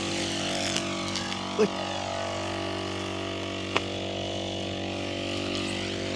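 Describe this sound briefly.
Petrol brush cutter running steadily as it cuts grass and weeds, its engine note holding level while the higher whir of the cutting head wavers up and down.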